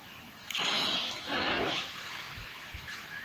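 RDG smoke grenade's igniter pulled and the charge catching with a hissing rush about half a second in, lasting about a second and a half.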